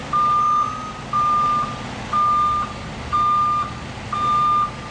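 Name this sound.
backup alarm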